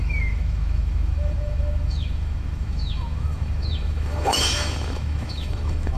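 A driver strikes a teed golf ball about four and a half seconds in: one sharp crack at impact. Birds chirp throughout in short, repeated, falling calls, and voices start near the end.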